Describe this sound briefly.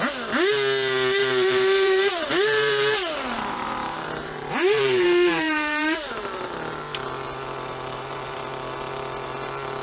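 Rental two-stroke chainsaw revving up in about six bursts and dropping back to idle between them, its pitch sagging and wavering in the longer bursts as it saws into a tree stump and its roots.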